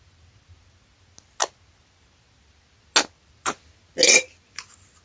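A handful of short, sharp clicks and knocks, about five in all, the loudest a little over three and a half seconds in: the plastic PVA glue bottle being handled and withdrawn after pouring.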